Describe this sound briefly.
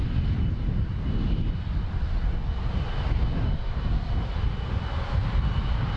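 Twin jet engines of a Dassault Falcon 2000 business jet running at taxi power.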